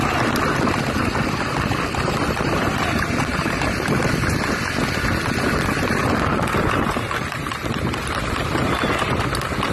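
Steady rushing noise of heavy rain and wind, recorded from a vehicle moving along a wet road, with many small taps and clicks mixed in.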